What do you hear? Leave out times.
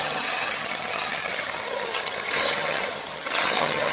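Forklift engines running and revving as the machines move around handling round straw bales, with a reversing alarm beeping at times.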